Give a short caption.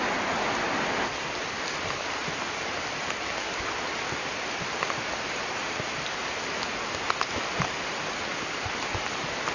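Heavy tropical rain falling as a dense, steady hiss.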